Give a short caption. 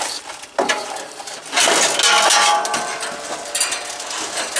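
Sheet-metal top cover of a heat pump's outdoor unit, with the fan hanging beneath it, clanking and scraping against the cabinet as it is lifted and tipped open.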